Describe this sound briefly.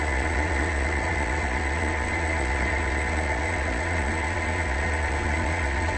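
CNC turning lathe running in its automatic cycle, with the spindle spinning and the tool cutting an aluminium workpiece: a steady low hum with a constant whine above it.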